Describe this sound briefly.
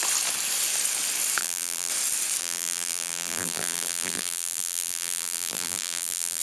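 Slices of ham sizzling in a frying pan on campfire embers: a steady frying hiss with scattered small pops.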